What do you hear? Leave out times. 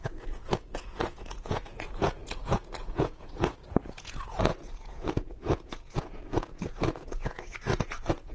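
Shaved ice coated in matcha and milk powder crunching as it is bitten and chewed, a dense run of crisp crunches close to a clip-on microphone.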